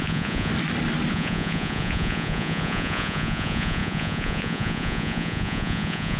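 Outdoor ambience: a steady, high-pitched insect chorus with a finely pulsing chirr, faint scattered ticks, and a low rumble underneath.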